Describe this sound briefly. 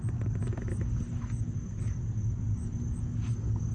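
Insects calling in a steady chorus.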